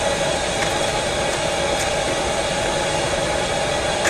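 Steady hiss and hum of an appliance running in a motorhome kitchen, with a light click about two seconds in and another near the end.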